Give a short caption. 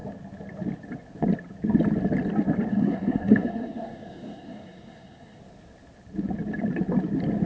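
Scuba diver breathing through a regulator underwater.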